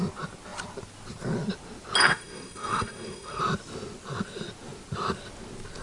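Old English Sheepdog breathing noisily in a string of short wheezy snuffles while the hair in its ear is plucked, with a louder snort about two seconds in.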